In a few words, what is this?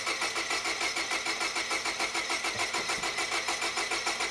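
car engine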